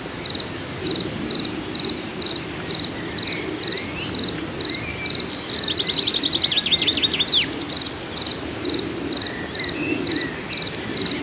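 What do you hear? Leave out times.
Field ambience of chirping insects.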